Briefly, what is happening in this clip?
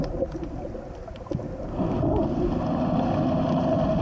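Muffled underwater sound picked up by a submerged camera, with a steady engine drone from a boat's motor carried through the water.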